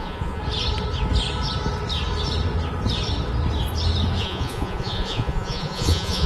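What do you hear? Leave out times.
Birds singing, a dense run of quick chirps and short phrases, over a steady low background rumble of the town.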